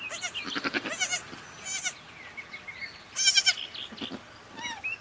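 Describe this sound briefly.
Goat kid bleating over and over.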